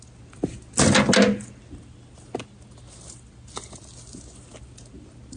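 Chickens pecking and scratching in loose soil close by, with sparse faint ticks and scrapes, and one brief loud scrape about a second in.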